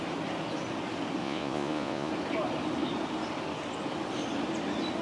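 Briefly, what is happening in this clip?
Steady low background rumble with a few faint, short, high bird chirps over it.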